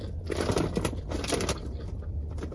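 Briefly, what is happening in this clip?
Chewing with crisp crunches, a string of short bites into caramel-and-chocolate-coated popcorn, over a low steady hum.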